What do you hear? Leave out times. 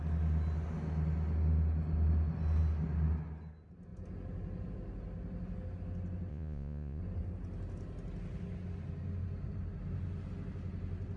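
Steady low drone of a 74-foot power yacht's engines running under way, heard from inside the wheelhouse.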